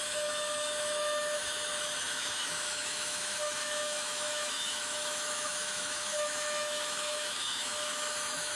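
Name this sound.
CNC router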